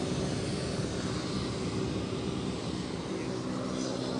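Boeing B-17's four Wright R-1820 radial engines running as the bomber taxis close by: a steady, even propeller drone with several tones at once. The sound drops out for an instant near the end.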